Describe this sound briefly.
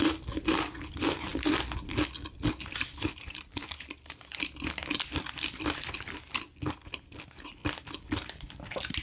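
Close-miked crunchy biting and chewing of a burger: wet, crisp crunches coming in irregular runs, pausing briefly now and then.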